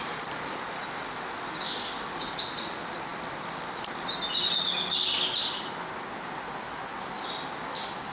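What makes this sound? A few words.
songbird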